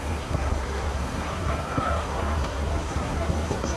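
Open-air ambience: faint birds chirping in short high calls over a steady low rumble.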